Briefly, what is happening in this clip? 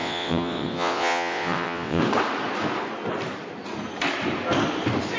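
A squash rally: the ball being struck by rackets and thudding against the court walls, in quick, irregular succession, with voices in the background.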